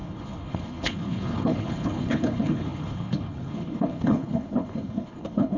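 Irregular light clicks and knocks of hands handling a small motor and its mounting in the metal back panel of a microwave oven.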